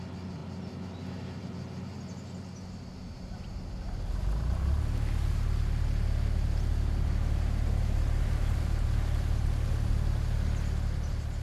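Combine harvester running with a steady low engine drone; about three and a half seconds in it grows markedly louder and fuller, with a rushing noise over the drone, as the machine works close by.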